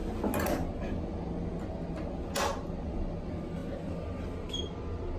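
Steady low rumble of a MARC bilevel rail car in motion, with two sharp clunks about two seconds apart from the restroom door and its lever latch being handled.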